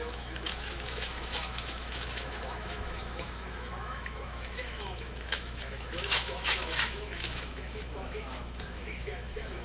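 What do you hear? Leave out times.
Trading cards and foil card packs being handled on a table: soft rustles and light clicks as card stacks are squared and packs are moved.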